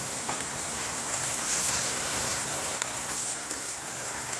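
Onions, ginger-garlic paste and whole spices frying in oil in a nonstick pan, sizzling steadily as tomato purée is stirred in, with a few faint clicks.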